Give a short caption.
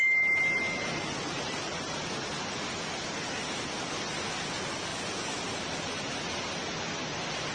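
A swollen mountain torrent rushing steadily.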